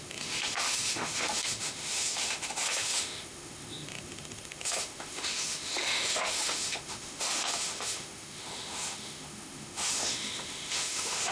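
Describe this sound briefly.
Book pages being turned by hand: a series of paper rustles and crisp page flips in bunches.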